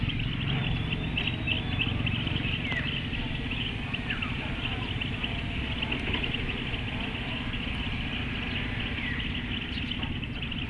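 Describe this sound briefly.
Outdoor ambience: scattered short bird chirps over a steady high-pitched chirring and a low rumble.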